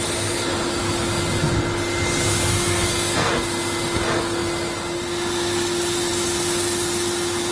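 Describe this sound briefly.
Hoover Maestro bagged cylinder vacuum cleaner running at a steady pitch with a high whine, its floor head pushed over carpet, with a few brief clicks now and then.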